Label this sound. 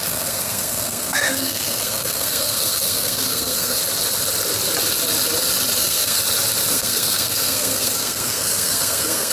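frying pan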